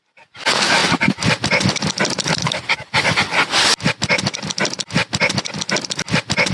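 Coton de Tulear puppy panting quickly and hard, starting about half a second in.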